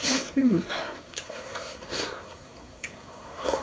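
Close-up eating sounds: a series of short slurps and sips of soup from a bowl, with a brief falling voice sound, like an 'mm', about half a second in.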